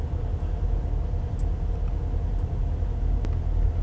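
Steady low background hum, with two faint clicks, one about a third of the way in and one near the end.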